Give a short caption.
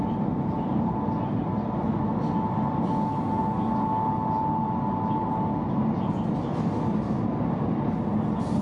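Steady running noise heard inside the cabin of a high-speed bullet train at speed: an even rumble and rush with a thin steady whine running through it.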